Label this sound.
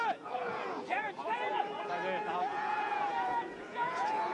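shouting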